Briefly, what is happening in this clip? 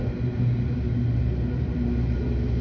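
Empty diesel-hauled coal train moving slowly: a steady, unchanging diesel locomotive hum over a low rumble.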